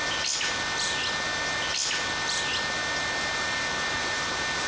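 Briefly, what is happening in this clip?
Wild bird calling.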